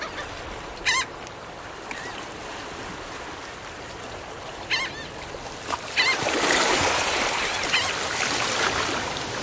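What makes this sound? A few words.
seagull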